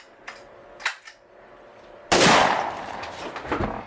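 A single revolver gunshot goes off suddenly a little past halfway, loud and dying away over about a second and a half, after a short click about half a second in.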